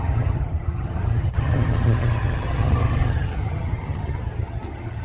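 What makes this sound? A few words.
garbage truck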